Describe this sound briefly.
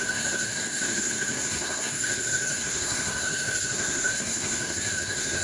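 Band sawmill running, its blade sawing through sengon wood: a steady mechanical drone.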